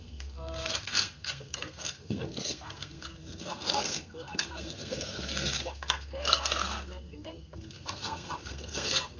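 Metal frying spatula scraping and spreading wet cement mortar into the gap along a door frame, in a series of short scrapes, used in place of a mason's trowel. Indistinct voices are heard between some of the scrapes.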